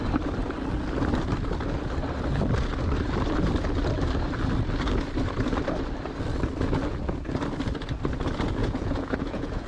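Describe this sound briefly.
Mountain bike descending a rocky trail: wind buffeting the microphone, with tyres crunching over rock and the bike rattling through constant small knocks.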